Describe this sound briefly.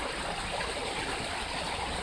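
Small waterfall spilling down stepped bedrock ledges into a creek pool: a steady rush of falling water.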